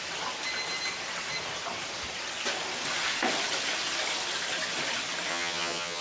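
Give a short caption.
Chicken drumsticks deep-frying in hot oil, sizzling with a steady hiss that gradually fades.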